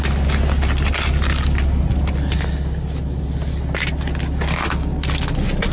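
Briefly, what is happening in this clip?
Sheets of ice crunching, cracking and scraping as they are pried up and broken on a boat's fibreglass deck, a string of sharp cracks, over a steady low rumble.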